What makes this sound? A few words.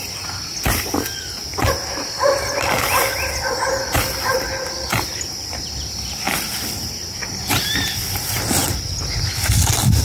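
hoe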